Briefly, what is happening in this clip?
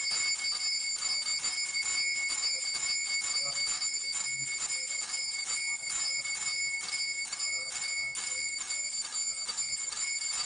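Temple bells ringing loudly and continuously with rapid, even strokes, the ringing that accompanies an aarti lamp offering.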